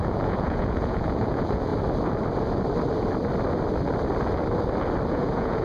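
Wind blowing hard across the microphone over the steady rush of breaking surf.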